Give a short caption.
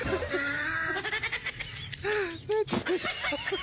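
Laughter in many short chuckling bursts.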